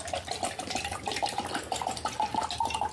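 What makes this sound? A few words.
pouring water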